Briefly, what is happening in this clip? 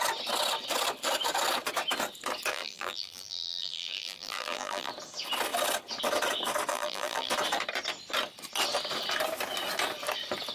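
Rapid, irregular clicking and tapping in bursts, with birds chirping.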